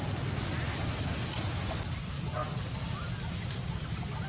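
Outdoor background: a steady low rumble under a faint hiss, with a few faint short chirps and light clicks.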